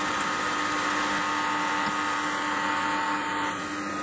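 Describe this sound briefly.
Benchtop drill press running at a steady pitch as a 5 mm twist drill, guided through a drill bushing, bores through a 10 mm round bar.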